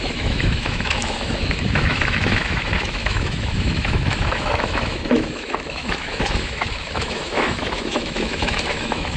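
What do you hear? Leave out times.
Mountain bike rolling down a rough dirt and rock trail: wind rumbling on the microphone and tyres running over dirt and stones, with frequent clicks and knocks as the bike rattles over bumps.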